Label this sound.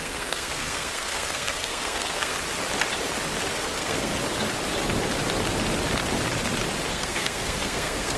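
rain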